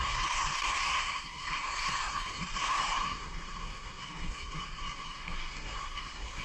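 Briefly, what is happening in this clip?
Skis hissing and scraping steadily over snow.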